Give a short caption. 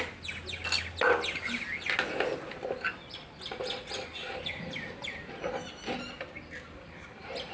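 Knife chopping red onion on a wooden board.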